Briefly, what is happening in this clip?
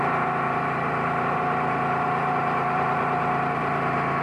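Mini rice milling machine (KD 580 WG Pro huller) running steadily under its small engine, a constant mechanical hum with a vibrating hopper on top.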